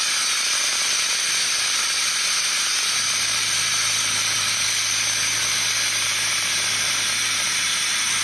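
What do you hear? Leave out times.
Steady hiss of a nozzle blowing onto an end mill as it rough-mills a pocket in metal plate, with a faint low machine hum that comes and goes.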